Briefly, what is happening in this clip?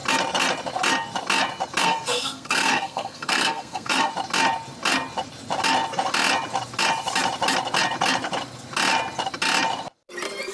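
Diesel injector nozzle of a Komatsu 3D84 engine being pop-tested on a hand-lever nozzle tester.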